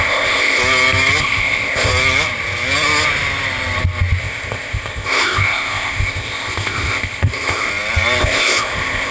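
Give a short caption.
65cc two-stroke motocross bike engine revving hard, its pitch rising and falling over and over as the rider works the throttle and gears, with wind rushing over the microphone.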